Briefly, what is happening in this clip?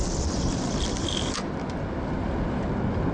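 Wind and water noise around a boat, with a fishing line hissing off a spinning reel during a cast, falling in pitch.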